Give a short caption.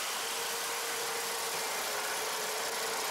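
Kubota ER587 combine harvester running under load as it cuts and threshes standing rice: a loud, steady mechanical din.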